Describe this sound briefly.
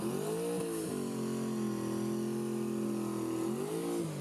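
Engine of a 1970s Chevrolet donk drag car revving in place.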